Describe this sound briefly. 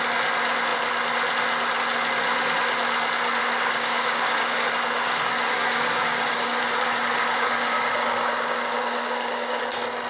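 Drill press running under its power down feed, a twist drill cutting through a block of aluminum.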